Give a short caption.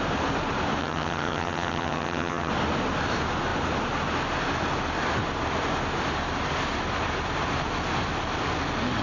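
Steady road-traffic noise: an even rumble of vehicle engines and traffic that holds level throughout, with no sudden sounds.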